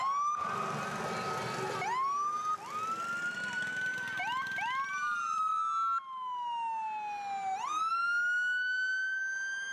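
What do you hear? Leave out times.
Several fire engine and emergency-vehicle sirens wailing at once as the vehicles pass, the wails rising and falling out of step with each other.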